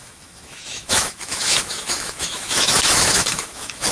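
Soft rustling and light clicking handling noise, starting about a second in and going on in irregular bursts.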